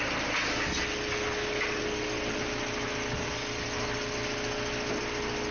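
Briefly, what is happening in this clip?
Rotary bottle unscrambler of an e-liquid filling line running, its turntable and feed elevator moving empty plastic bottles. The machine sound is a loud, steady noise with a constant mid-pitched tone. It starts abruptly a moment in.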